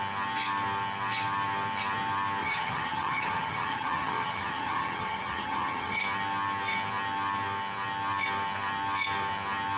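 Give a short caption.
Kitchen knife cutting slits in rolled dough.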